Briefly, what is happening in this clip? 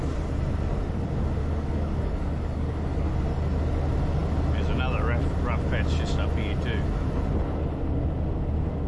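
Heavy truck cab at highway cruise: the diesel engine and tyre and road noise drone steadily, with a strong low hum.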